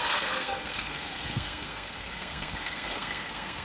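Spatchcocked coquelets sizzling steadily under a stainless steel dome on a hard-chrome gas plancha, an even hiss; a short knock right at the start.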